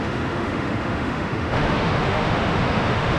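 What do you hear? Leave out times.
Steady rushing of a rocky mountain stream.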